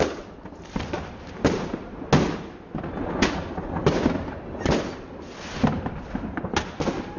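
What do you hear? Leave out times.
Fireworks going off at night: many sharp bangs and pops in irregular succession, sometimes several close together, each with a short echoing tail.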